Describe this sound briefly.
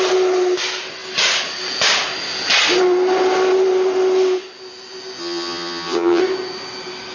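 Steam whistle on Baldwin 0-6-0 locomotive #26 blowing four blasts, long, long, short, long: the grade-crossing signal.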